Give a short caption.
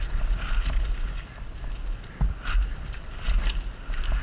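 Mountain bike ridden fast down a dirt trail, heard from a helmet-mounted camera: a steady low rumble from the tyres and the ride, with frequent clattering knocks and rattles from the bike over the rough ground.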